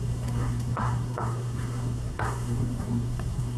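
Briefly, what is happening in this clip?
Chalk writing on a blackboard.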